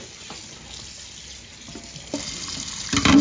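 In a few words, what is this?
sink tap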